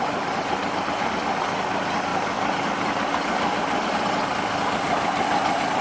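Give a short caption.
1993 Mercury Mariner 115 two-stroke outboard motor running steadily on a test stand, its lower unit churning water in a test barrel.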